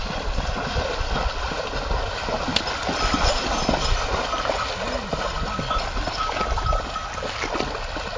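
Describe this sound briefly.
Muddy water sloshing and splashing steadily as a bullock-drawn wooden leveling board is dragged through a flooded field, churned by the board and the bullocks' hooves.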